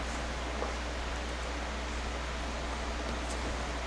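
Steady hiss with a constant low hum underneath: background noise with no distinct sound events.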